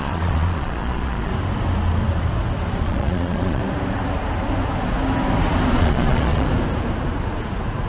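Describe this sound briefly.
Steady road traffic on a busy multi-lane street, cars and motorbikes going by.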